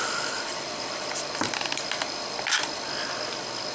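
A few faint clicks from a hot glue gun being triggered to lay a blob of glue: one sharp click about one and a half seconds in with a few small ticks after it, then another short click shortly before three seconds, over quiet room tone.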